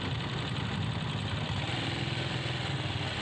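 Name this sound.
motorcycle engine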